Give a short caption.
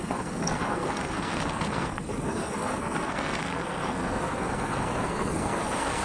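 Wind buffeting a phone's microphone on a moving motorcycle, with the bike's running engine and road noise underneath; a loud, steady rush.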